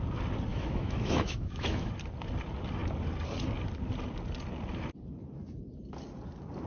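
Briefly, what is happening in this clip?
Mountain bike ridden along a dirt singletrack: a rushing, rumbling mix of wind on the action-camera mic, tyres on dirt and the bike rattling over bumps, with scattered clicks and knocks.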